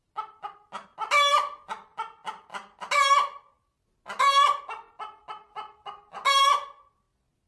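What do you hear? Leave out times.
A hen cackling.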